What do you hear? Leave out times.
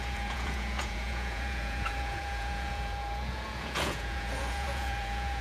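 Hitachi crawler excavator's diesel engine running steadily under load as the bucket digs and lifts soil.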